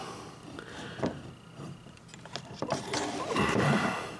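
Handling noise from a plastic trailer-connector housing and its cable being turned over in the hands on a workbench: scattered light clicks and knocks, and a louder rustle near the end.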